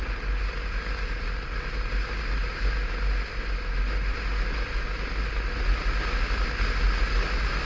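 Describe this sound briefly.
Motorcycle ridden at road speed: steady wind rush and buffeting on the helmet-mounted camera, with the engine running underneath.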